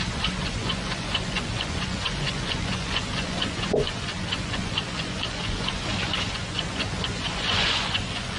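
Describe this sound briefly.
Mechanical chess clock ticking steadily and faintly.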